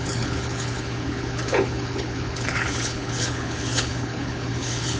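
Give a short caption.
TIG welding on an aluminum exhaust pipe: a steady low hum with a few sharp metallic clinks and taps.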